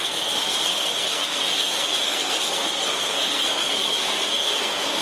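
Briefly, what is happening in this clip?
Pilfer-proof cap making machinery running.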